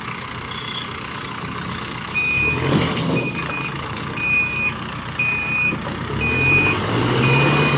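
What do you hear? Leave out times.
Manitou 74.5 hp backhoe loader's diesel engine running steadily.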